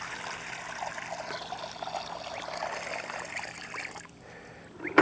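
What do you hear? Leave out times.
Water poured from a bucket into a shallow rubber feed pan.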